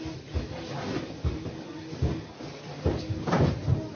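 Soft knocks and thumps at irregular intervals, the loudest cluster about three and a half seconds in.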